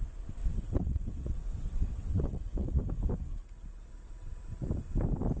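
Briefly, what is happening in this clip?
The power rear tonneau lid of a Mitsubishi 3000GT Spyder's retractable hardtop being driven up and back down.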